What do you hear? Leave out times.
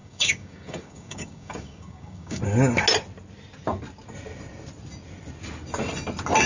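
Steel parts of a homemade bottle-jack ball joint press clinking and clanking against the control arm and tools.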